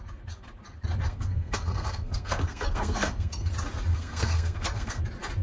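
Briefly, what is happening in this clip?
Small cardboard box and sock-machine parts being handled.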